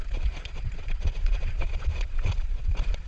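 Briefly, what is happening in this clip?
Enduro mountain bike descending a rough dirt and rock trail: tyres running over the ground, with a constant clatter of sharp knocks and rattles from the bike over bumps, and heavy wind rumble on the microphone.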